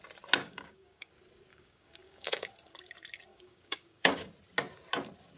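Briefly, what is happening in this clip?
Water dripping and splashing back into a pot as boiled potato pieces are lifted out in a wire-mesh strainer.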